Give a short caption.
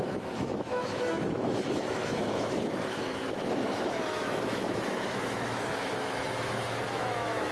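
Cabover semi truck's diesel engine running hard at high revs under load while pulling a weight-transfer sled.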